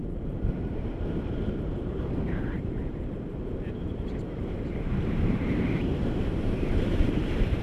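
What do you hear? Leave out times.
Wind rushing over a camera microphone during a tandem paraglider flight.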